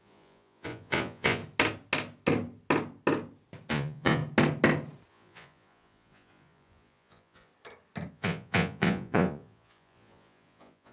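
Hammer tapping wall plugs into drilled holes in the wall: two runs of sharp knocks, about three a second, the first of about a dozen strikes and the second of about seven after a pause near the middle.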